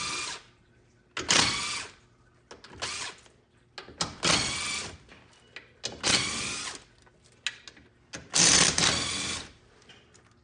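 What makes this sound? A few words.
cordless drill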